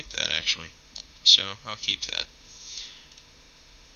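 A few soft computer-mouse clicks, with quiet mumbled speech in the first half.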